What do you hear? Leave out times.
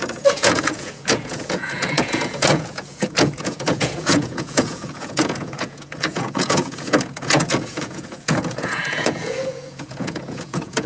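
Plastic dashboard trim bezel of a 1994 Saturn SL2 being pressed and tapped into place by hand around a newly fitted car stereo: a long run of small clicks and knocks.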